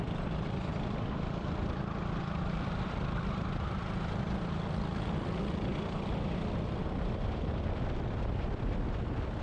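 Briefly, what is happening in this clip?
An 18 hp super kart's engine running hard out on track, recorded onboard, its note shifting up and down as the kart speeds up and slows through the lap.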